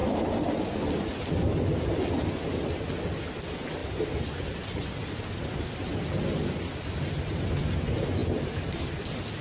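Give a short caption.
Steady heavy rain with thunder. A rumble dies away.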